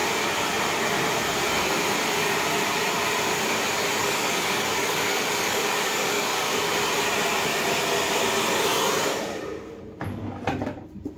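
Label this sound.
hair dryer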